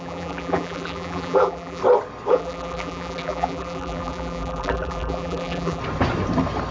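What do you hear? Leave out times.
Dog licking and mouthing raw pork on a wooden cutting board.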